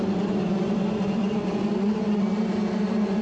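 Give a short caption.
125cc two-stroke motocross bike engine running at high revs under load.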